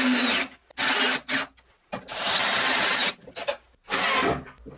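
Cordless drill/driver and impact driver driving screws into plywood, in about six short bursts of under a second each with brief pauses between them.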